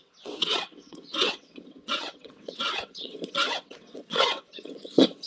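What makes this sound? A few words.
spatula in wok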